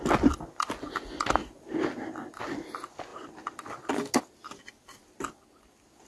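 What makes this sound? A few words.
footsteps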